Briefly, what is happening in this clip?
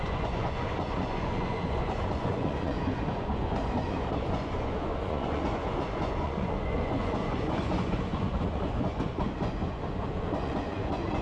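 The Sealdah-bound Kanchanjunga Express passing close by on the next track.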